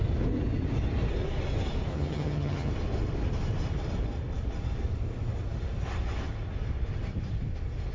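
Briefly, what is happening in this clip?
Doublestack intermodal freight cars rolling past at about 25 mph.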